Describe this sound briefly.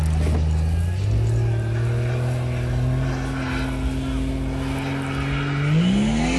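A vehicle engine running steadily under load.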